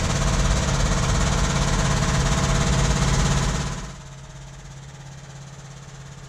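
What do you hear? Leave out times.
Outdoor unit of an LG split air conditioner running with a steady low hum.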